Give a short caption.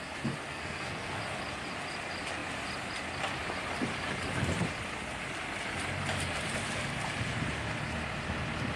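Road noise heard from inside a moving vehicle on a wet, rough road: a steady rumble of engine and tyres, with several sharp thumps as it hits bumps.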